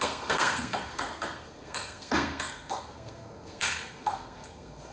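Table tennis rally: the ball clicking sharply off the paddles and the table in quick alternation, a few hits a second, then a few more spaced clicks as the point ends.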